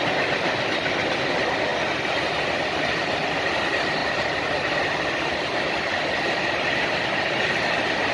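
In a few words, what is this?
freight train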